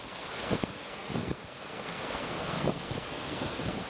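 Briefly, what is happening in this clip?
Heavy storm surf breaking and washing over rocks, a continuous rushing roar of water with strong wind buffeting the microphone.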